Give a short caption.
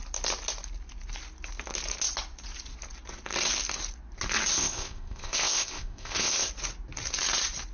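Hands squeezing and pressing crunchy slime, making crackling, crinkling squishes.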